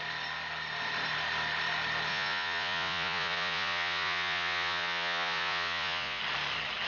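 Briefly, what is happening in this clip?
Cordless reciprocating saw running with a steak knife in place of a saw blade, the knife rubbing back and forth against a clamped wooden stick. It starts with a short burst.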